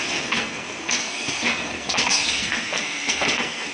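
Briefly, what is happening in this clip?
Automatic plastic blister edge-folding machine running: a steady hum under irregular sharp clacks and clicks from its moving parts.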